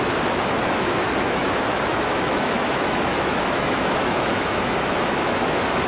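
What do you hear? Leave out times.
Loud, steady rush of water, unbroken and unchanging.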